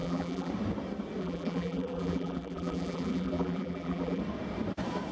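Manx Electric Railway tramcar running along the track, heard from on board: a steady rumble and clatter of the wheels on the rails.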